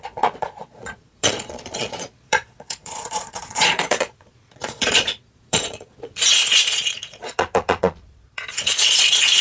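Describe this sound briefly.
Plastic toy knife cutting apart toy fruit and vegetables on a wooden cutting board. Short rasping tears as the pieces come apart, with irregular clacks and clinks of the hard plastic pieces being set down and dropped into a plastic basket.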